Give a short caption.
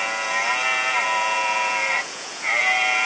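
Red deer stag roaring, the rutting call: two long roars.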